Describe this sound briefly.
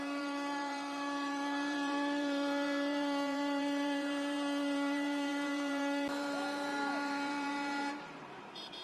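Tractor horn blaring in one long, steady note over the voices of a crowd.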